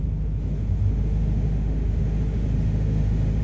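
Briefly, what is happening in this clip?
A MAZ-226 midibus's diesel engine drones steadily while the bus is under way, heard from inside the cabin with road noise.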